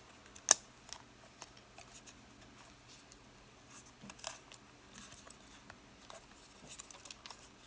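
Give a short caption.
Olympus PEN-EE S half-frame camera being handled and operated: a series of sharp mechanical clicks with a couple of short ratcheting runs, as of the shutter release and the thumbwheel film advance.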